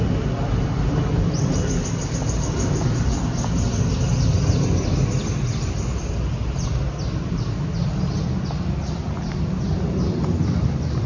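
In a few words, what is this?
animal call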